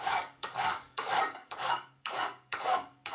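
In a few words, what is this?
metal file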